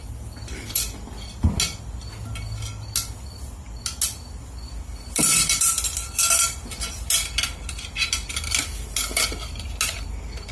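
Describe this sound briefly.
Shotgun cleaning rod and its attachments clinking and tapping as a bore mop is handled and fitted to the rod. Scattered light clicks throughout.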